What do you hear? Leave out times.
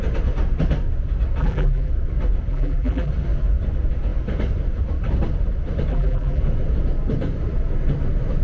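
A train running, heard from inside the carriage: a steady low rumble of wheels on rails, with frequent clicks as the wheels pass over rail joints.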